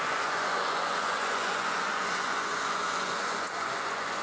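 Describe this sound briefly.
Boeing 747-200's four jet engines on final approach, a steady jet roar with a whine in it, swelling a little as the airliner nears.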